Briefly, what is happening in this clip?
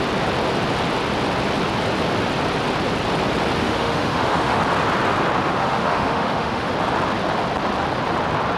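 Steady rush of wind over an onboard camera microphone on an open-cockpit Clubmans racing car at speed, with the engine and tyre noise blended in and no clear engine note.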